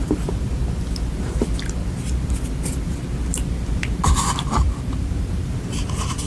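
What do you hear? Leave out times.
Close-up handling of a plastic yogurt cup and spoon: the spoon scrapes and taps inside the cup, and the cup crinkles.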